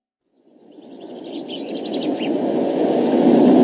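Outdoor ambience fading in from silence: a steady background rush with small birds chirping in quick high trills.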